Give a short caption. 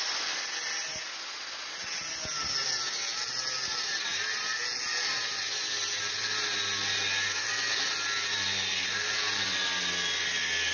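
Small angle grinder with a thin stainless-steel cutting disc cutting through 16 mm thick steel plate, the motor's whine dipping and rising as the disc bites.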